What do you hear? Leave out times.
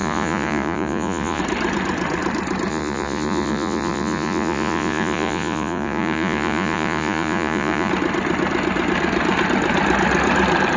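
Güldner Lanova GL7 diesel engine of a 1942–43 prototype tractor running steadily, with its firing strokes coming in an even rhythm. It gets a little louder a few times along the way.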